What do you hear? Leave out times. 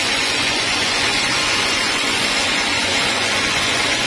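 Sawmill band saw running steadily and sawing through a teak log, a constant machine noise with a high whine.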